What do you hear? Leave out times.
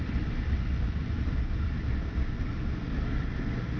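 Suzuki 600 Bandit inline-four engine running under way, heard from the riding bike with the rush of wind and road noise over the microphone.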